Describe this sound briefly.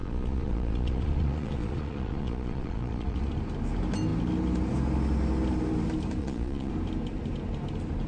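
Cummins ISCe six-cylinder diesel of a Dennis Trident 2/Enviro400 double-decker bus, heard from inside the saloon, accelerating through its gears. The engine note rises and falls several times, with a fainter high whine climbing alongside it.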